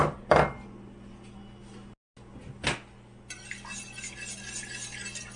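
A few sharp knocks, then from about three and a half seconds in a wire whisk beating egg into orange juice in a glass mixing bowl: fast, continuous clinking of the wires against the glass.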